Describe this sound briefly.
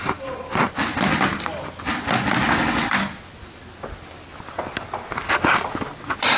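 Paintball markers firing single shots and short strings.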